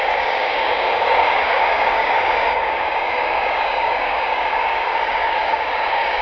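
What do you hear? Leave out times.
Airband radio scanner giving out a steady loud hiss of static between transmissions.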